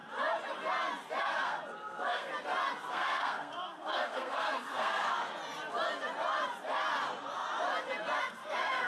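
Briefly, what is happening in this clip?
Crowd of protesters shouting and yelling, many loud voices overlapping without a break.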